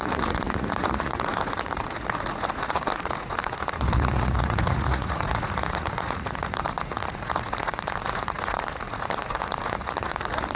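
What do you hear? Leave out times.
Rain falling on an umbrella overhead, a dense steady ticking throughout. Two low thunder rumbles break in.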